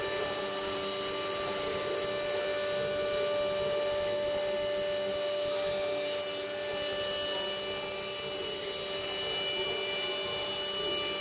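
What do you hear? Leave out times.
A CNC router's spindle whines steadily as its bit mills a wooden board, with the rasping noise of the cut under the tone.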